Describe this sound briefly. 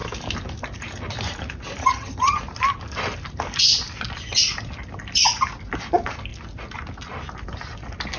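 Xoloitzcuintle puppies eating soft, wet puppy food from stainless steel bowls: wet smacking and lapping.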